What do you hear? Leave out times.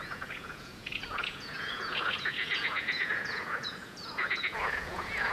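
Frogs croaking in a chorus: rattling trains of rapid clicks that come in bouts, with short high chirps over them.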